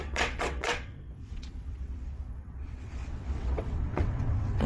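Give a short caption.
Clicks and clacks of a Stanley folding platform hand truck's plastic deck and metal handle being handled and folded, coming as scattered clusters of sharp knocks.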